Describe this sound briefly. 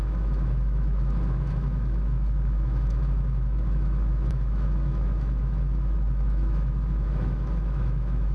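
Steady, loud rumble of a John Deere harvest machine's diesel engine and drivetrain running at working speed, picked up by a camera mounted on the machine, with faint steady whine tones above it.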